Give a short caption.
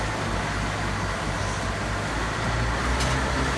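Kawasaki 85Z wheel loader's diesel engine running, revving up and down several times as the machine moves and works its raised bucket, with a couple of sharp clanks.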